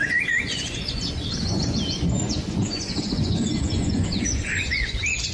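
Rainforest nature ambience: many birds chirping and calling over one another in quick rising and falling whistled notes, over a low rumbling background.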